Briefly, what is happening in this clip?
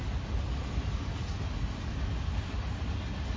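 Manifest freight train's cars rolling past on the rails: a steady, unbroken noise.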